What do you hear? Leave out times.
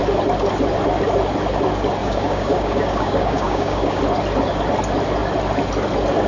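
Steady aquarium water sound, trickling and bubbling, over a low steady hum.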